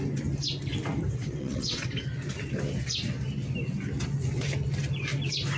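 Birds calling with short, high whistles that slide downward, repeated roughly once a second, over a steady low hum.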